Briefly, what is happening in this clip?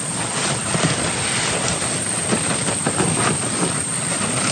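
Heavy rain on a tree tent: a steady hiss of rain with irregular louder drops tapping on the tent.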